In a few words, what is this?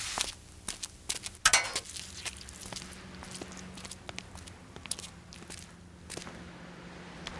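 footsteps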